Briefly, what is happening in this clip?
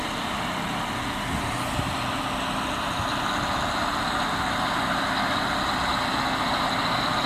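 Diesel locomotive engine running steadily and slowly growing louder.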